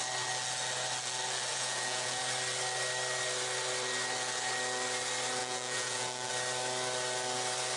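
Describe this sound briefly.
Handheld leaf blower running steadily, blowing leaves off a lawn: a constant motor hum over the rush of air, wavering slightly as the blower is swung.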